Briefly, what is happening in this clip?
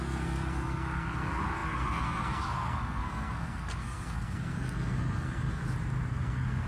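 Road traffic: vehicle engines running and passing.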